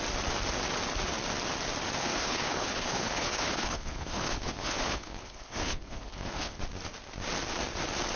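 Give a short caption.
Heavy rain falling on a gravel and asphalt driveway: a steady hiss, with a few louder, uneven stretches.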